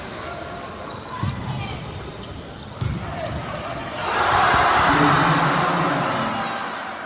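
Basketball play on an indoor court: the ball bouncing and sneakers squeaking, with players' voices. About halfway through, spectators break into loud cheering as a player scores at the basket, and the cheer fades toward the end.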